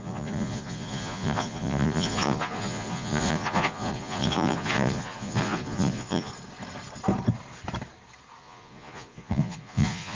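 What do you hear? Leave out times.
Cardboard rustling and scraping with irregular clicks and knocks as an electric wire is fed through a hole in a cardboard box and a plastic bulb holder is pushed into the hole.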